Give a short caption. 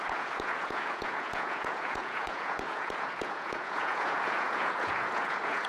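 Audience applauding.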